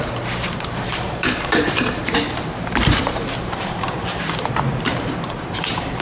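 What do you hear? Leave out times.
Handling noise from a Grammer MSG65 suspension seat: scattered clicks, rattles and knocks of its plastic and metal parts as it is turned over by hand.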